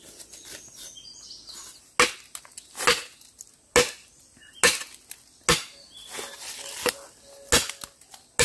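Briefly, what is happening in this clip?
A machete chopping into a wooden pole.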